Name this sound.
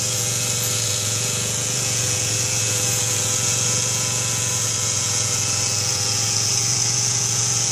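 small engine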